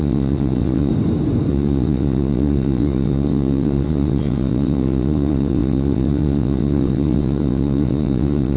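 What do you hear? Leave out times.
Steady cabin noise of a Boeing 737-700 in its climb: a deep, even rumble of its CFM56 turbofan engines and airflow heard from a window seat.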